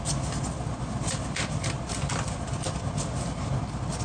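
A deck of tarot cards being shuffled by hand: faint, irregular card flicks and slaps, with a few sharper clicks a little over a second in and again near three seconds.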